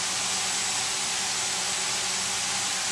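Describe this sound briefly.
Steady hum and hiss of running wastewater treatment plant machinery, with a few constant tones held throughout.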